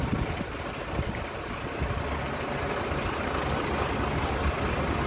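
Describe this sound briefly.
A vehicle engine idling.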